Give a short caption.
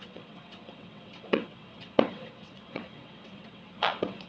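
Clicks and taps of hands working with utensils and packaging at a kitchen counter.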